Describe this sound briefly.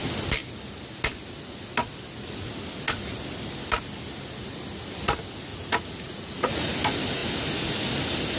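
A hand tool striking wood over and over.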